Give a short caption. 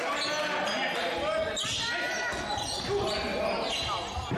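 Indoor handball play in an echoing sports hall: the ball bouncing on the court floor and short knocks of play, mixed with players calling out to each other.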